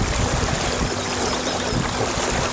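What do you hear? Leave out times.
Lake water sloshing and slapping against the hull of a small moving boat, over a steady low hum.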